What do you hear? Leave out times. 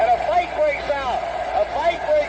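A baseball broadcast announcer talking over a steady background tone.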